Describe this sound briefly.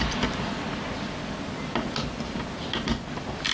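Small metal clicks and short rasping scrapes from hand work on a Kodak Retina Ia camera body: the top housing being seated and its tiny screws driven with a small screwdriver.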